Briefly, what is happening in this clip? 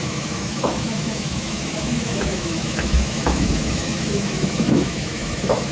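Steady sizzling hiss of food frying in a pan on a gas stove, with scattered light clicks and knocks of utensils and dishes.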